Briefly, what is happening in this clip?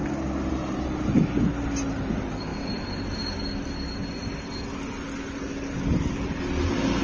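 Road traffic and wind on the microphone, heard from a moving bicycle.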